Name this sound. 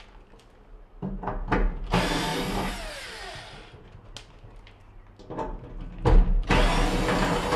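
cordless drill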